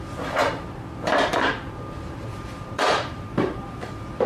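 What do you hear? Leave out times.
Hard plastic parts of a vegetable slicer and grater set being handled and knocked against a wooden tabletop.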